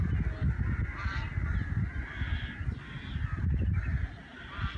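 Birds give short calls a few times, over wind rumbling and buffeting the microphone; the wind gusts are the loudest part.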